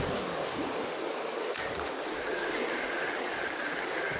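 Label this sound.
fishing rod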